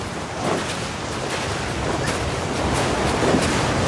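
Sea surf washing onto the shore with wind, a steady rushing noise that swells slowly.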